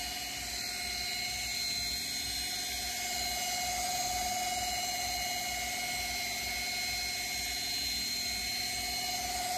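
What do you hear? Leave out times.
Flex rotary polisher running at a constant speed with a black foam pad on a painted panel, giving a steady motor whine.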